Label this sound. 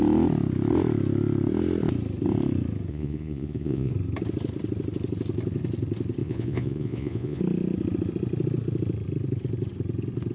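dirt bike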